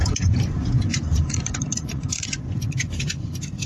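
Car moving slowly, heard from inside the cabin: a low engine and tyre rumble with a string of light clicks and rattles over it, about three a second.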